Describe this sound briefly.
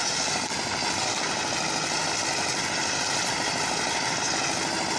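A steady mechanical drone carrying several faint, slightly wavering high tones, unbroken throughout.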